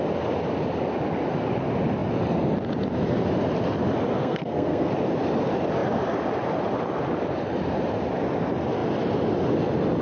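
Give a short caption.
Sea surf breaking and washing over a rocky shore: a loud, steady roar of rushing water, with a faint click or two.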